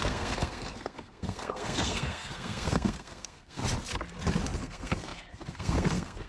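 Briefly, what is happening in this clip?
Scrap and debris in a dumpster being dug through by hand: irregular clattering and knocks as pieces are shifted and pulled aside.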